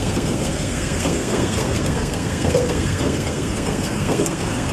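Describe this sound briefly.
Typhoon rain falling steadily: an even hiss dotted with many small, sharp drop impacts.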